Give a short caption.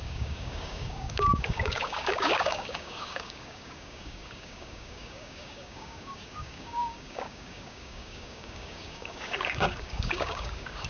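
Kayak paddle strokes dipping and splashing in the water, with wind rumbling on the microphone.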